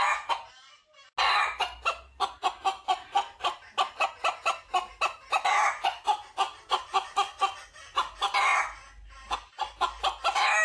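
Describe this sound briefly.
Red junglefowl calling for a hen.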